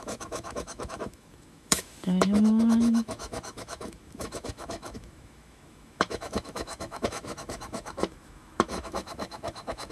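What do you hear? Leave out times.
A coin-shaped scratcher rubbing the silver coating off a paper scratch card in runs of fast scraping strokes, with short pauses between runs.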